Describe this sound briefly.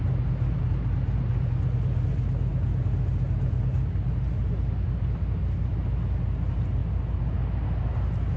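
Steady low rumbling drone of a boat's engine, mixed with the dull rumble of glacier ice collapsing into the water, with faint voices now and then.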